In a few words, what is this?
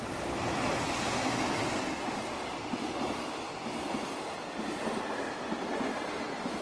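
freight train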